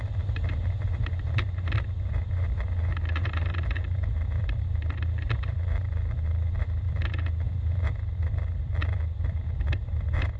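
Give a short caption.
Engine and propeller of a Czech SportCruiser light aircraft.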